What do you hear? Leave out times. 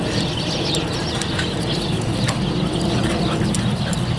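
Dogs vocalising as they play-fight and chase each other on grass.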